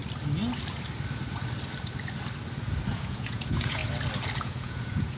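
Shallow muddy water sloshing and trickling around hands groping along the bottom for fish.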